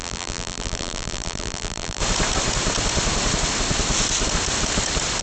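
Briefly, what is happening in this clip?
Netherland dwarf rabbits munching hay: a fast, steady run of small crunching clicks.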